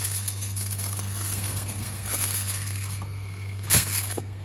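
Aluminium foil crinkling and rustling as it is handled, with one sharp click about four seconds in, over a steady low hum.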